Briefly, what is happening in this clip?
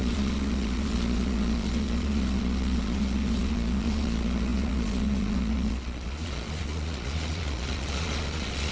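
A 1942 Autocar M16A1 half-track's White six-cylinder gasoline engine pulling the vehicle along, heard from inside the cab.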